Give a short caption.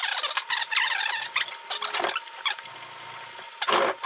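Coarse drywall sanding sponge rubbed by hand along plywood edges and corners: irregular rasping strokes with short high squeaks, smoothing the wood for paint.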